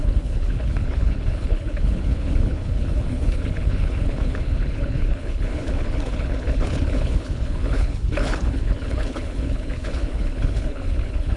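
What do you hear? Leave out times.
Wind buffeting the camera microphone and tyre rumble from a 2018 Norco Range mountain bike riding fast down dirt singletrack, with a steady hum underneath.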